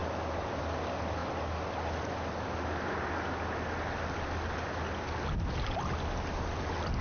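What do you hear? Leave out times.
Steady low drone of a passing lake freighter's engines carried across the river.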